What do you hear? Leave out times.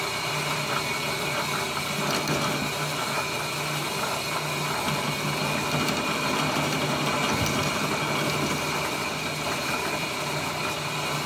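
Drill press motor running steadily while an end mill cuts a bite-plate pocket into a metal saxophone mouthpiece, with a few light clicks.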